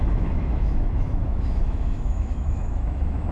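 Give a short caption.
Diesel locomotive engine idling with a steady deep rumble.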